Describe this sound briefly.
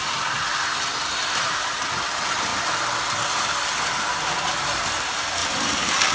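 Toy train running around a plastic track: its small motor whirring and its wheels rattling on the rails in a steady run, swelling louder a couple of times as it passes close.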